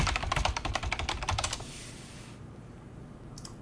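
Typing on a computer keyboard: a quick, fairly faint run of keystrokes lasting about a second and a half, then quiet.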